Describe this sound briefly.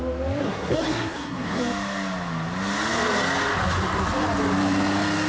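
Air-cooled Porsche 911 flat-six engines revving hard, the pitch climbing and dropping again and again through gear changes.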